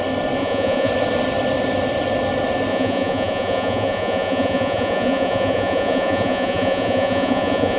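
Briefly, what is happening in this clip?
Sanding disc on a Vicmarc wood lathe running with a steady motor hum, while a juniper spatula blank is pressed against the abrasive in repeated short passes.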